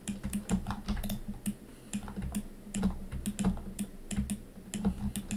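Computer keyboard keys clicking irregularly as shortcuts are pressed, starting about half a second in.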